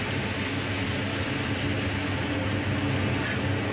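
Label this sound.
ventilation fan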